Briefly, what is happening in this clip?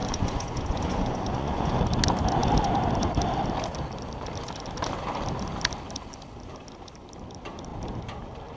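Wind buffeting a mountain biker's camera microphone at speed, over the rumble of the bike's tyres rolling down a dirt trail.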